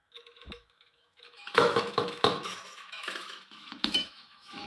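Handling noise of the metal parts of a dismantled subwoofer being moved and set down on a wooden workbench: a run of clinks, knocks and clatter, loudest about two seconds in.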